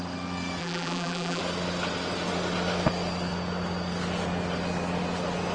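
Steady motor drone with a low hum, slowly growing louder, and a single sharp click partway through.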